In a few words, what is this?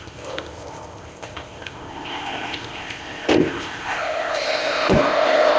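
car door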